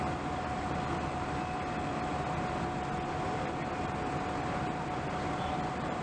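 Steady, loud heavy-machinery din from a ship-to-shore container crane holding a slung load, with a low rumble and a constant high-pitched whine.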